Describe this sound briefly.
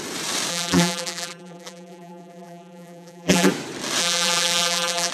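Consumer fireworks going off: a sharp bang.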